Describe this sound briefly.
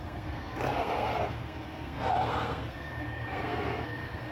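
A person's voice making play creature noises for toy reptiles in a fight.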